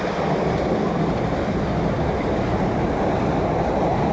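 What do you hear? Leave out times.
Steady rushing noise of wind buffeting the microphone, mixed with the rumble of passenger trains running on the tracks below.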